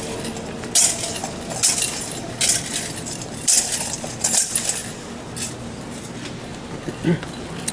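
Metal thurible swung to incense the Gospel book, its chains chinking against the censer with each swing: about five sharp clinks roughly a second apart, then fainter ones.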